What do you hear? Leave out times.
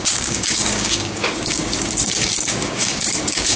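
Batteries and their plastic wrapping handled by hand: an irregular run of small, sharp crinkles, clicks and taps as the batteries are freed and readied for a multimeter's battery compartment.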